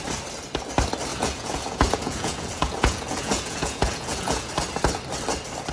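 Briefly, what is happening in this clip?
Gloved punches landing on a chain-hung heavy punching bag, with the chains clinking.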